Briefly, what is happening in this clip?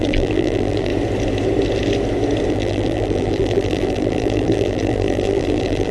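Steady underwater hum and muffled hiss, with a few faint clicks now and then, picked up by a camera submerged in a koi pond.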